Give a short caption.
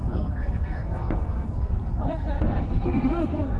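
Fireworks going off in the distance: several sharp bangs.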